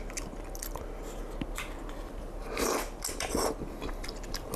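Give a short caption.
Close-up eating sounds of a person biting and chewing abalone in a spicy sauce, with many wet mouth clicks and a few louder wet smacks.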